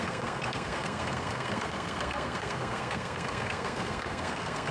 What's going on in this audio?
Soundscapes > Indoors
Interior Rain
Rain hits the skylight in my bedroom. There are two textures: first, the microphone is pointed toward the window, then toward the wall, which produces a muffled sound. * No background noise. * No reverb nor echo. * Clean sound, close range. Recorded with Iphone or Thomann micro t.bone SC 420.